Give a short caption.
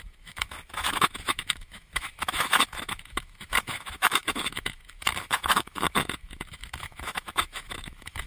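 Mountain bike riding over a rough dirt forest trail: tyres rolling on dirt and stones with frequent sharp knocks and rattles from the bike over bumps.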